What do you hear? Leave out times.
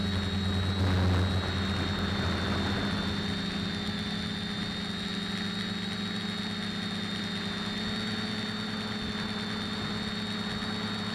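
Quadcopter's electric motors and propellers whining steadily, heard from the onboard camera.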